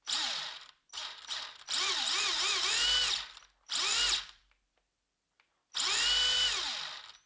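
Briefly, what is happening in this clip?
Electric motor of a Losi Triple XS RC buggy, blipped repeatedly on the throttle in a response test. It makes about seven whining bursts that rise and fall in pitch.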